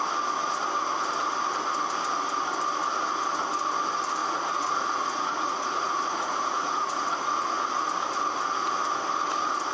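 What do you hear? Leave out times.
Microcut BNC-6500 heavy-duty flat-bed lathe turning a large metal workpiece: a steady, unbroken machining noise with a constant high whine.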